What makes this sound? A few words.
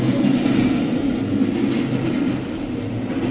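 rumble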